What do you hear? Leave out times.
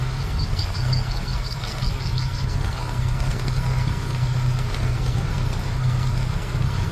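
A motor idles steadily with a low hum under a steady patter of rain.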